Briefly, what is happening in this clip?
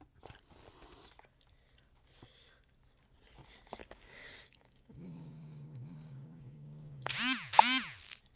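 A domestic cat chewing and biting at a piece of cheese with scattered clicks and crunches.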